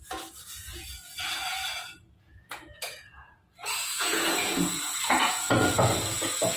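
Soapy scrubbing of a non-stick pan at a steel sink, then the kitchen tap turned on about three and a half seconds in: water runs steadily into the pan. Several clunks come as the pan knocks against the sink and the pots in it.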